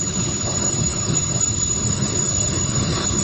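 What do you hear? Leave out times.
Small model jet gas turbine running with a steady high whine, under a rough rumble of wind on the microphone.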